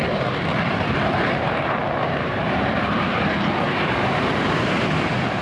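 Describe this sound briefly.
F-16 fighter jets running at takeoff power as they roll down the runway one after another, with a loud, continuous jet engine noise.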